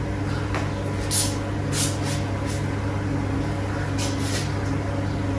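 A steady low mechanical hum of room tone, with a few faint soft ticks and rustles.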